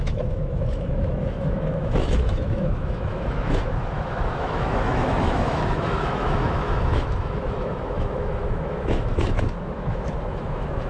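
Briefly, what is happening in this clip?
Riding noise from a bicycle on city streets: a low rumble of wind on the microphone, a steady hum, and scattered clicks and rattles.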